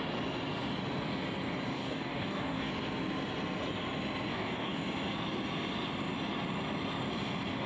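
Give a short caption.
Handheld gas-cartridge blowtorch flame giving a steady, unbroken rushing hiss as it heats torch-on bitumen waterproofing membrane to seal it to the roof.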